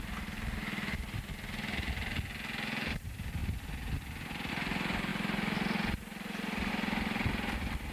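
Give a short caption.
A distant engine running steadily, its hum swelling and fading in level, with rumble on the microphone.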